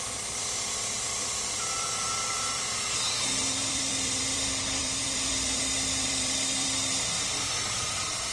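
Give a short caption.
Miniature Sherline CNC cam grinder running, its small high-speed wheel grinding a camshaft lobe under flowing coolant with a steady hiss.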